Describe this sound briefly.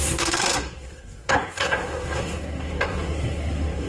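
Hand socket ratchet working a seized, fine-threaded nut off slowly.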